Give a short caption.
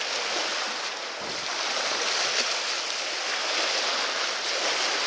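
Steady wash of sea waves.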